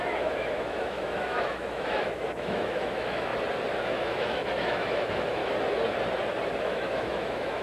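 Steady ballpark crowd noise with faint scattered voices: a large stadium crowd murmuring between pitches.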